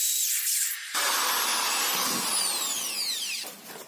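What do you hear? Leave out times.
iBell IBL SD12-75 corded electric drill-driver running with a steady high motor whine while its bit drills into a brick.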